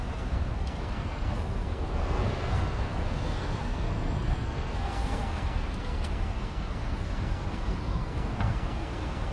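Street ambience of cars passing on a road, heard as a steady, even low rumble.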